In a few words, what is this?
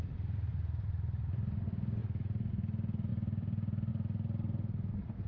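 motorcycle engine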